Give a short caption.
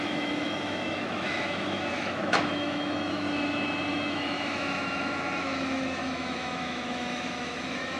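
JCB tracked excavator working: its diesel engine runs steadily under load, with a whine that rises and falls in pitch as the boom and bucket move. Three sharp knocks stand out over the engine.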